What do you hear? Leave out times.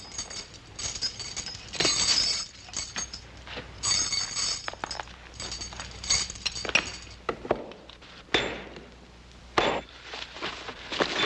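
Metal chisel striking and prying at a metal box: irregular clinks and clanks with a ringing metallic edge, a few blows louder than the rest.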